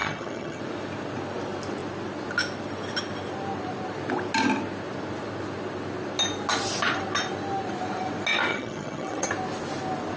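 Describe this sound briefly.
Steel ladle and spoon clinking and tapping against glass bowls and a clay pot while pani puri are filled.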